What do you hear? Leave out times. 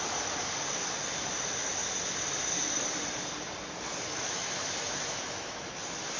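Electric slewing and hoist drive of a pillar-mounted slewing jib crane running. A steady high-pitched whine sits over a broad hiss, and higher tones drop out and come back several times as it runs.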